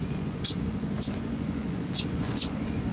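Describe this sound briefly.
Olive-backed sunbird singing.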